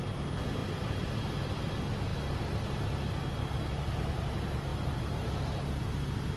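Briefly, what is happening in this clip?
Helicopter cabin noise in flight: a steady low drone from the engine and rotors, under a thin, constant high whine.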